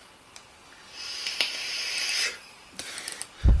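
A man taking a long drag: a breathy hiss lasting about a second and a half, then a short low puff of breath near the end as he blows out the cloud.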